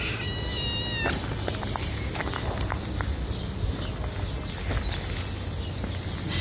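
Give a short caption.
A kitten meowing faintly.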